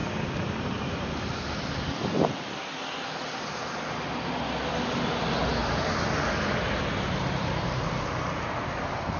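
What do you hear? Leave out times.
Distant jet airliner engines, a steady roar with a low droning tone that grows louder.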